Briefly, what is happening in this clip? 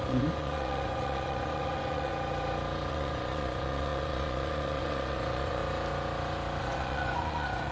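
Ryobi 662H offset printing press running, a steady machine hum with a faint pulsing tone that comes and goes several times.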